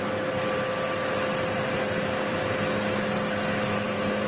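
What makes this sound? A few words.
shop vacuum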